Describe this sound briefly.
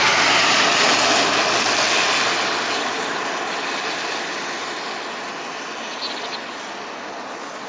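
Twin jet engines of an Airbus A330-200F freighter heard across the airfield.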